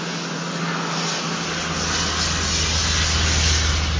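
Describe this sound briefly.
A passing vehicle.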